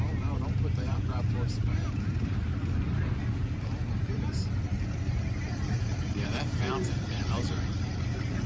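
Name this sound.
engine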